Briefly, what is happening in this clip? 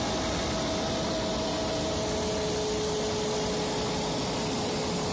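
Hardi Neptun OP 35 air-blast sprayer's fan running at a steady speed: an even rushing of air with a constant hum.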